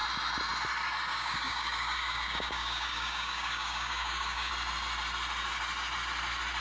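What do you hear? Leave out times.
Steam sound from a SoundTraxx Tsunami2 decoder in a model Shay locomotive, played through its small speaker: a steady hiss with a faint mechanical clatter.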